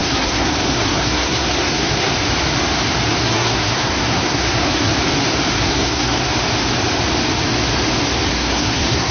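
Water spilling in a wide sheet over the edges of an ornamental water feature and falling into a pool below: a steady, even rush of splashing water.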